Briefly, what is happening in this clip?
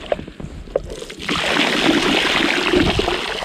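A few knocks from the line and gear being hauled out of a hole in the ice.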